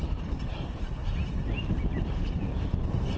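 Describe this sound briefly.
Wind rushing over the microphone of a GoPro Hero 3 on a moving bicycle, a steady low rumble, with a few brief higher clicks now and then.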